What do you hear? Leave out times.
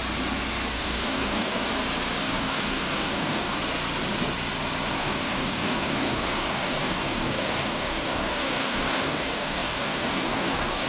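Pressure washer running steadily: its engine drones low under the loud hiss of the high-pressure water jet spraying a pergola.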